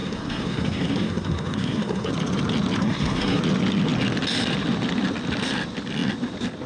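A 16mm-scale live-steam Accucraft Cranmore Peckett 0-4-0 saddle tank running past with a train of small wagons. The sound builds towards the middle and then fades away, with one sharp click a little before four and a half seconds in.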